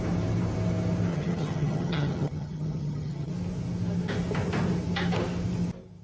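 Knife and fork clicking and clinking against a porcelain plate while cutting into a sauced grilled squid, over a steady low hum. The hum cuts off suddenly about five and a half seconds in, leaving one faint clink near the end.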